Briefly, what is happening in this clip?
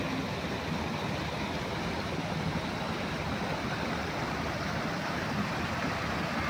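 Garden stream running over rocks in a small cascade.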